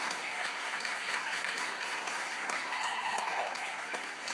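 Small crowd in a gymnasium clapping at the end of a dance routine, with a single shout about three seconds in.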